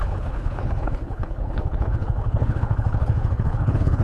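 Motorcycle engine running while the bike is ridden, a fast even firing pulse, with a few light clicks; the engine grows a little louder near the end.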